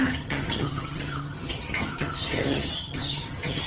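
Eating sounds: hands squishing rice and fish curry on steel platters, with chewing and lip smacking and a few light clicks near the end.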